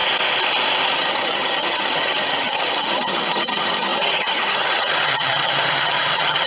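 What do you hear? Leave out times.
Electric saw-chain sharpener running.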